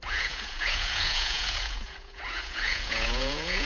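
Traxxas Slash 4x4 RC truck's electric motor and drivetrain revving on the stand with the wheels spinning free, giving a rising whine each time the throttle is pulled over a steady gear noise. The gear noise is what the owner, pretty sure of it, expected from a spur gear that still wobbles slightly after tightening the slipper clutch screws.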